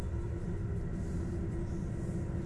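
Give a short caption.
44-tonne truck driving at a steady pace: a continuous low diesel engine drone with road rumble and a steady hum, unchanging throughout.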